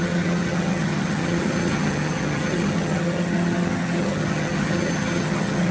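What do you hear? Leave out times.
1991 Suzuki King Quad ATV's single-cylinder four-stroke engine idling steadily on its first run after five years in storage.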